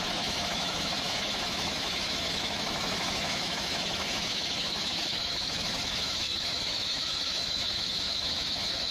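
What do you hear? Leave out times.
Homemade circular sawmill ripping a large sengon (albasia) log into planks.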